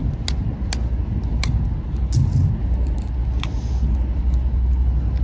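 Cooked lobster shell being cracked and pulled apart by hand: a few sharp, irregular clicks and cracks over a steady low rumble.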